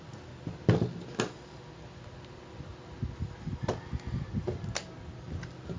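A Lenovo IdeaPad laptop set down on a wooden desk with two sharp knocks half a second apart, then a run of light taps and clicks as its lid is opened and the body handled.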